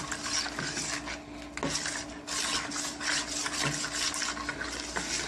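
A spoon stirring a runny milk-and-yeast dough mixture in a plastic bowl, scraping and rubbing against the bowl, with a couple of sharper knocks about one and a half and three and a half seconds in.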